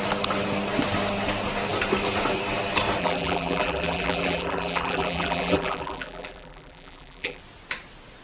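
Front-loading washing machine running, a steady mechanical hum and whir for about six seconds, then much quieter, with a couple of sharp taps near the end.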